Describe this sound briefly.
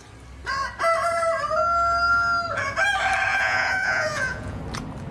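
A rooster crowing loudly.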